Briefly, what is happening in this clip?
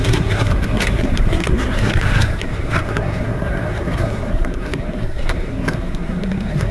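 Mercedes-Benz Citaro Facelift city bus engine idling with the bus at a standstill, a steady low rumble.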